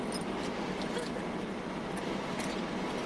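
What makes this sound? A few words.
car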